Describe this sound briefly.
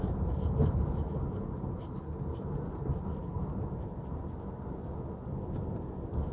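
Steady low rumble of road and engine noise inside a moving car's cabin as it drives along a concrete city road.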